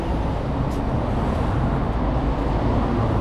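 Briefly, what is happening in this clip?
Steady city street ambience: a continuous hum of road traffic.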